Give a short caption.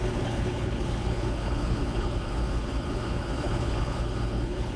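A McQuay dual-compressor water source heat pump with its access panels off, both compressors running, together with a Goodman condenser running next to it: a loud, steady mechanical hum that holds unchanged throughout.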